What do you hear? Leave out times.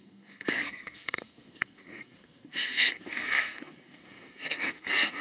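A person breathing heavily close to the microphone.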